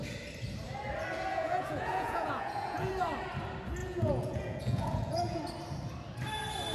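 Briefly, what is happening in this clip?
Indoor basketball play on a wooden court: the ball bouncing and players' feet striking the floor, with shoes squeaking and indistinct shouting from players and spectators, all echoing in the large hall.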